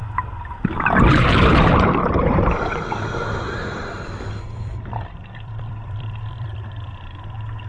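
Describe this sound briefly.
Scuba diver's open-circuit regulator breathing, heard underwater.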